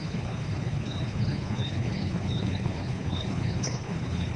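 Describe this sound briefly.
Outdoor ambience.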